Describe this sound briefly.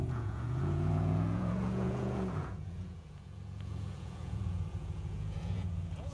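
Off-road vehicle engines.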